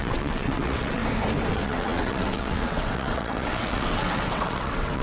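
Steady rumble of road traffic: a dense, even low noise with no distinct events.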